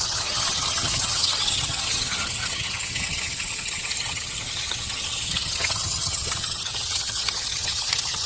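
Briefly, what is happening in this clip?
Steady hiss of rainwater running off a flat roof and pouring from a drain spout.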